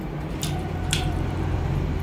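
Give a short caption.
Close-up wet mouth sounds of eating boiled chicken: a handful of lip smacks and sticky clicks while chewing.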